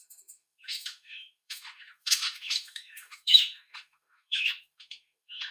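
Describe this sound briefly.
Budgerigars chattering.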